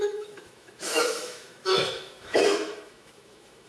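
A man coughing three times, short harsh coughs about a second apart, his throat burning from eating an extremely hot chili sauce.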